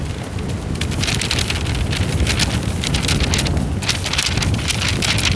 Sasino, at the beach - solo for a magazine
a short solo for a magazine fluttering in the wind. manipulating the position, grip as well as folds of the pages in order to obtain various flapping sounds.